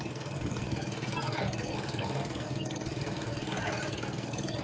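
Motorcycle engine of a Philippine tricycle (motorcycle with sidecar) running steadily while under way, heard from inside the sidecar.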